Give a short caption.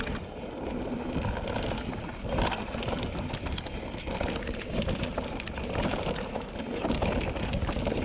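Mountain bike descending a dry dirt and rock trail at speed: wind buffeting the action camera's microphone, tyres rolling over loose dirt, and the bike knocking and rattling many times over bumps.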